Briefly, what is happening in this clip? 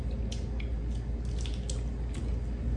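Scattered small clicks and scrapes of eating at a table: a metal spoon scooping rice from a plastic bowl and hands pulling apart fried fish, over a steady low hum.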